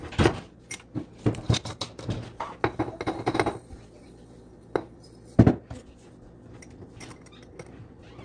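Clinks and clicks of a glass swing-top jar with a wire clasp and a spoon inside, then granules poured in from another glass jar. A sharp glass knock comes about five and a half seconds in, and the lid is pressed shut with a click near the end.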